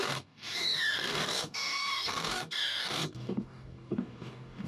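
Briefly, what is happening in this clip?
Cordless drill driving screws into pallet-wood boards.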